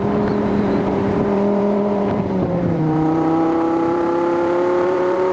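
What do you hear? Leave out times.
RD Sport V10 engine and exhaust of a Fisker Latigo CS, heard from inside the cabin.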